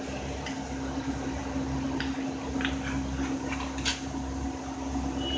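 A knife cutting soft steamed dhokla in a metal pan, the blade giving a few faint scattered ticks against the pan, over a steady low hum.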